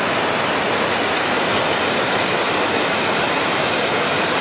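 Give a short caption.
Steady rushing of river water, an even, unbroken noise.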